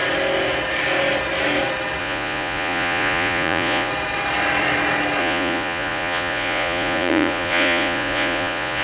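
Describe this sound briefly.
Wood lathe running steadily with a hum of several fixed tones, and a turning tool cutting the spinning bowl in a few short passes.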